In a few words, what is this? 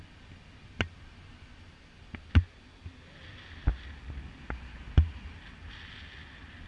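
wind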